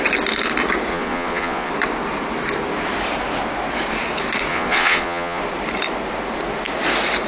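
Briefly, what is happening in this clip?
Mini 4WD RC car clattering over a surface.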